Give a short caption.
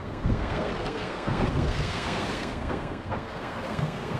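Sea water rushing and splashing along the bow of a sailboat under way, with wind buffeting the microphone.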